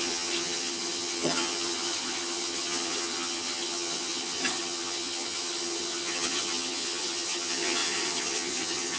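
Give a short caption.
Marinated chicken sizzling steadily in hot oil with onions and tomato in a steel pot.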